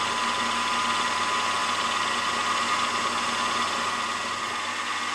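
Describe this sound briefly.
Milling machine spindle running at a steady speed while a centre drill cuts into a metal connecting-rod blank, the first step before the big-end hole is drilled and reamed. A steady machine whine runs over an even cutting hiss.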